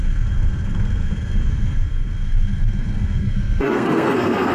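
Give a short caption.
Low wind and road rumble on the microphone of a camera on a moving two-wheeler in city traffic.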